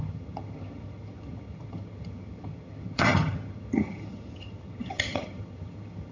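Spring-loaded desoldering pump (solder sucker) firing with one sharp snap about three seconds in, as its plunger is released to suck molten solder off a capacitor lead. A softer knock follows, then a quick double click a little after five seconds.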